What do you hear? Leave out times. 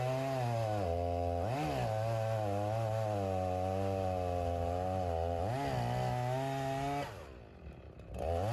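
Echo CS501P chainsaw cutting into the base of a dawn redwood trunk, the engine at full throttle with its pitch dipping and recovering under load.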